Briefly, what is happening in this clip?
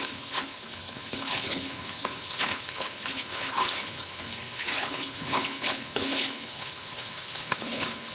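Sliced onions, green chillies and mint frying in hot ghee and oil, sizzling steadily, while a spatula stirs them with repeated scrapes and clicks against the metal pot.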